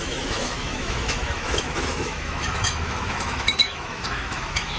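Noodles being slurped and eaten with chopsticks, which click against a glass bowl several times, over a steady low rumble.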